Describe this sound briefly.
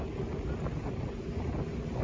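Towing motorboat running at speed, with heavy wind buffeting on the microphone and the rush of churned water and spray, dotted with short splashes.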